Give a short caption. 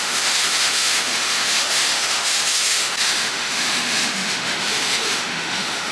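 Metal spatula scraping and tossing food in a wok during stir-frying.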